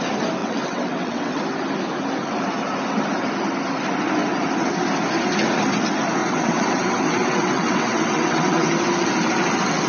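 Diesel truck and car engines running as vehicles drive off a roll-on/roll-off ferry, a steady mass of engine noise, with one sharp click about five and a half seconds in.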